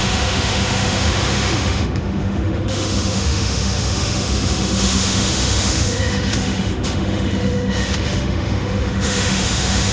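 Huina 1594 RC excavator's small electric motors and gearboxes whirring as the boom, arm and bucket are worked, over a steady low hum.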